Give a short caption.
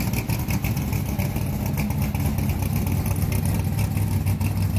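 Old stock car's engine idling after a cold start.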